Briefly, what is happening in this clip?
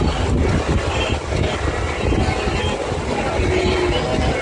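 A large herd of wildebeest running and plunging into a river: hooves thudding, water splashing and animal calls, over steady herd noise, with wind gusting on the microphone.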